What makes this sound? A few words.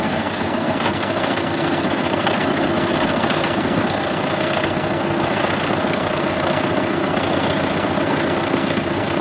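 tractor engine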